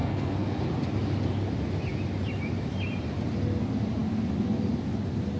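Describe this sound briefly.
Steady low outdoor rumble.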